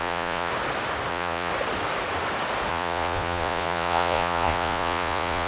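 Steady rush of a shallow river running over rocks. A few high chirps come about three and a half seconds in, then a few light knocks and splashes of a kayak paddle stroke near the end.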